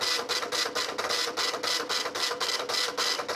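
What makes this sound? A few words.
dot-matrix printer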